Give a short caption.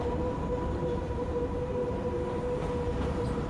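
Swiss electric intercity train pulling out of the station and rolling past: a steady low rumble from the wheels and running gear under a steady electric whine.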